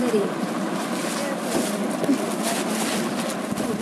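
Background voices and chatter in a crowded shop, no one speaking close by, with rustling of sarees being handled.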